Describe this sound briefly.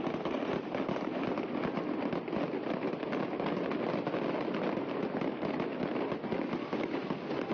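Fireworks display: a continuous, rapid crackling and popping of many bursts at once, with no let-up.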